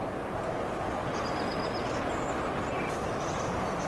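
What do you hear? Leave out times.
Footsteps and rustling as someone pushes through ferns and scrub, with crackling of brushed vegetation.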